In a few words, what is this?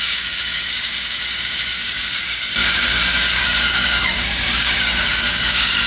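toy motor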